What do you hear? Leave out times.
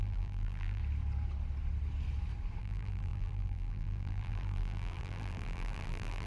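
Steady low drone of a boat's engine with several even tones, over wind rumble on the microphone.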